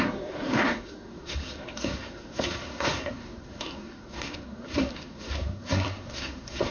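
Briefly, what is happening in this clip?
A spoon stirring sliced onions in an aluminium pot, scraping and knocking against the metal in irregular strokes.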